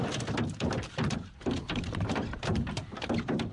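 A freshly caught flounder flopping on the metal floor of a small boat: a quick, irregular run of wet slaps and thumps.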